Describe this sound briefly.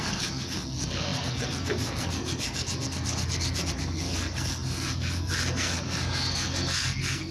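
Small applicator pad rubbed back and forth over a car's plastic windshield cowl grille, a continuous scratchy rubbing of many quick short strokes as protectant dressing is worked into faded plastic.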